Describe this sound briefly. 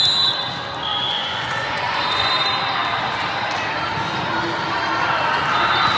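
Volleyball hall din: many overlapping voices from players and spectators carrying in a large, echoing hall, with a few sharp thuds of a volleyball being struck during the rallies.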